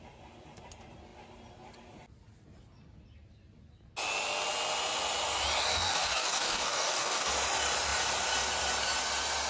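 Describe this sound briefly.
A few light clicks and knocks.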